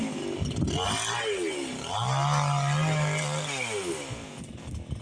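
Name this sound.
chainsaw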